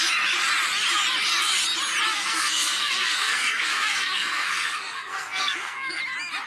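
Many animals calling at once: a dense, continuous chorus of short, overlapping cries that rise and fall.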